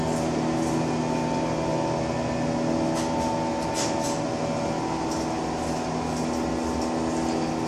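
Small elevator's drive machinery running with a steady hum made of several held tones, with a few faint light clicks now and then.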